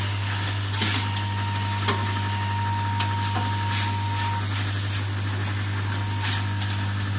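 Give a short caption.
Automatic PCB component insertion machinery running.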